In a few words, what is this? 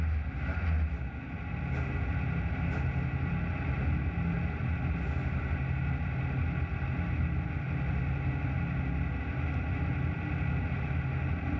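car engine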